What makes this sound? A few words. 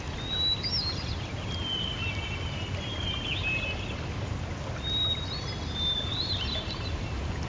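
birds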